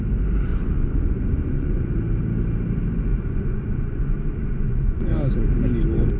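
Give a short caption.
Mercedes E250 heard from inside the moving car: a steady engine and road rumble.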